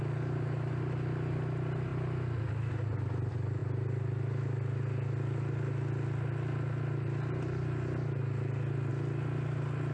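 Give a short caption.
Small quad bike (ATV) engine running steadily under the rider, with tyres rolling over gravel.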